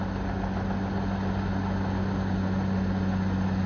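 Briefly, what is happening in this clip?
Heavy diesel engine of earthmoving machinery running steadily under load.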